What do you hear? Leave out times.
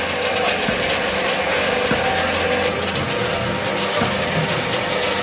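Electric meat-and-bone bandsaw running with a steady motor hum, its blade rasping as it cuts through beef and bone.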